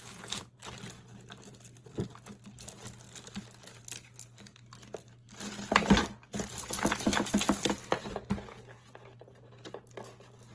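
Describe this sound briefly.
Hands sorting through a tangle of costume jewelry chains and beads, giving scattered clinks and rattles.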